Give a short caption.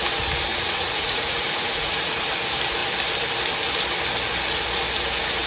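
Diced pork frying in oil in a nonstick wok, a faint steady sizzle.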